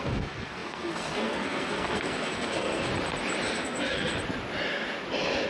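Steady hiss of light rain on a mountain trail, with a hiker's hard breathing coming in quick, regular puffs from about four seconds in.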